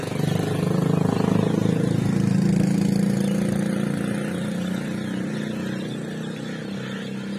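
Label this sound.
vehicle engine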